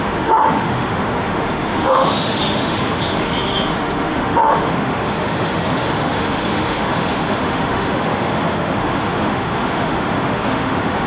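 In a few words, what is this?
dog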